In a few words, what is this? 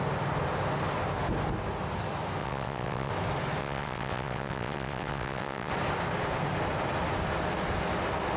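road traffic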